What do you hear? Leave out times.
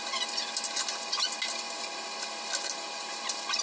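Scattered faint clicks and light metal knocks as an Evo Sportster 1200 engine is lifted and worked into a hardtail frame by hand.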